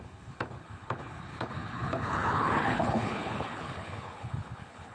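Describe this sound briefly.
A large chopper knife hacking raw chicken on a wooden tree-stump block, with irregular sharp chops throughout.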